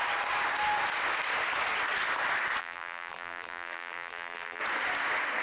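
Audience applauding steadily at the end of a dance performance.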